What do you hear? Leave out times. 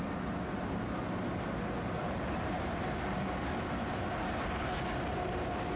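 A lash-up of BNSF GE diesel-electric locomotives running under power as they pull a westbound intermodal train past at close range, getting slightly louder as they come near.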